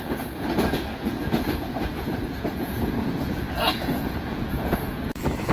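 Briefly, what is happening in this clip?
Green Line Express passenger train running at speed, heard from inside the coach: a steady rumble of wheels on the rails with a continuous irregular clatter.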